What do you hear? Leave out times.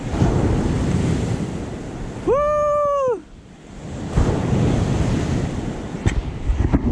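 Ocean surf washing on the shore, with wind buffeting the microphone.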